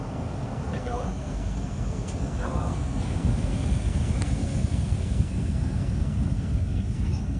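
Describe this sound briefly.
Aircraft cabin noise: the steady low rumble of engines and airflow, growing gradually louder, with a faint high whine rising slowly in pitch. Short, quiet voice sounds come through it a few times.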